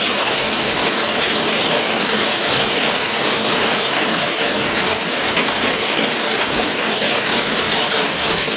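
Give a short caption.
Steady thunderstorm rain pouring down, an even hiss of drops that holds level without a break.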